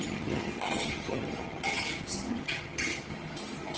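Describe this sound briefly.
Spoons and forks clinking and scraping against ceramic dinner plates while people eat: a scattered run of light clicks and short scrapes.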